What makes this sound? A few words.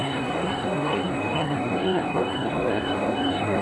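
train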